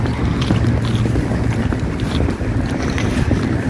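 Wind buffeting the microphone in a steady low rumble, with light irregular footsteps on stone paving.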